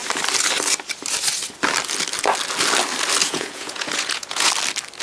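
Clear plastic bags crinkling and rustling as they are handled, in irregular bursts with short sharp crackles.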